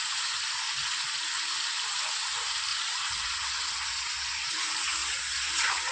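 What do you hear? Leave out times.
Chicken pieces frying in hot oil in a kadai: a steady sizzle with occasional small pops and crackles.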